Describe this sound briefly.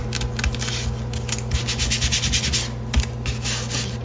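Fingers and palms rubbing firmly over the back of a styrofoam printing plate laid face down on paper, pressing the paint onto it: faint scratchy rubbing in irregular bursts.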